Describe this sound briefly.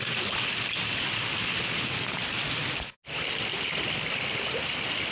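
Water trickling steadily into a fish pond, with faint light drips.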